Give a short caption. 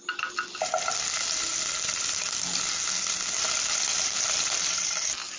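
A few light clicks of a steel spatula in a pot.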